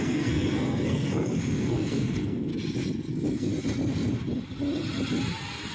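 Engine of a tracked rice-hauling cart loaded with sacks of rice, running as the cart drives across the harvested paddy; a dense, steady low rumble that eases slightly near the end.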